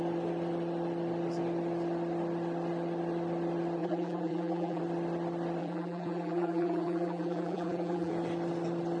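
Aircraft cabin noise in flight: the engines' steady drone heard from inside the cabin, a constant low hum with a rushing sound behind it.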